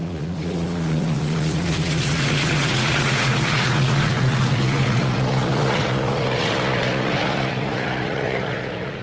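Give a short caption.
Piston-engined propeller aircraft taking off at full power as a pair, passing by.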